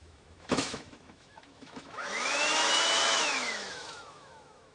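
Black & Decker handheld vacuum cleaner switched on briefly: its motor whines up in pitch, runs for about a second, then winds down in pitch as it is switched off. A single knock comes shortly before it starts.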